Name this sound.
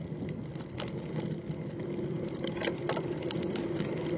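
bicycle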